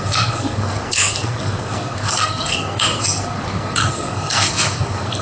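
Kitchen knife cutting through watermelon flesh and rind: a series of faint, crisp cuts, about one a second.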